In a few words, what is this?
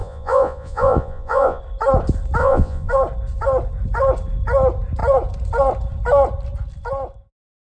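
dog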